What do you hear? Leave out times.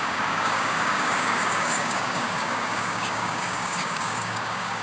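West Highland white terrier growling as it tussles with a wooden shovel handle.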